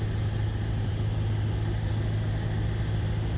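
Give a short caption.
Small propeller plane's engine droning steadily, heard from inside the cockpit with air noise.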